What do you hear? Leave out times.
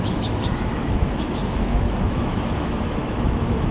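Wind rumbling on a phone microphone outdoors.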